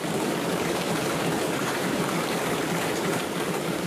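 Lawmakers in a packed parliamentary chamber applauding by thumping their desks: a dense, steady patter of many hands that stops near the end.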